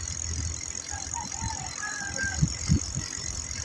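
A bicycle rolling along a concrete road, picked up by a phone fixed to the handlebars: a steady low rumble of tyres and wind with a couple of short knocks from the bike around the middle.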